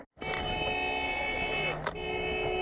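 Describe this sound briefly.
Off-road 4x4 engine running hard under load, with a steady rush of wind and tyre noise, in three short clips split by sudden cuts. In the last clip a shrill, high-pitched tone sounds over the engine.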